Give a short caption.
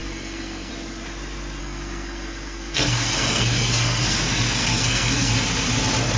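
Kubota B2601 compact tractor's three-cylinder diesel engine running steadily while it works.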